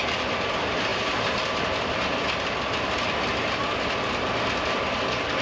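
Steady, unbroken drone of heavy machinery at a running asphalt production plant, with a faint hum in it.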